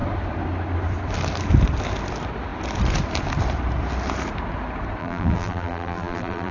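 Handling noise from a handheld phone moving close along plastic-wrapped stacks: a steady low rumble, a spell of crackling from about one to four seconds in, and a couple of dull bumps.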